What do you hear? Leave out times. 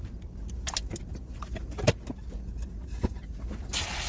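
Pieces of raw beef being dropped by hand into an aluminium pot of water: scattered splashes, knocks and clinks against the pot, over a low steady hum.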